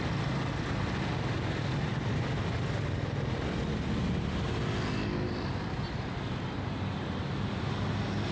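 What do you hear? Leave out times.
Dense city road traffic: a steady stream of motorbike and scooter engines, mixed with cars, running and passing close by.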